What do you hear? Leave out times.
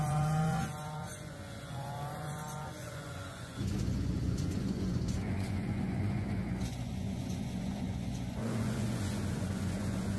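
Small petrol engines running in a run of short clips: a backpack brush cutter with a rice-reaping head cutting rice stalks, and a mini rice thresher running as rice bundles are fed into its drum.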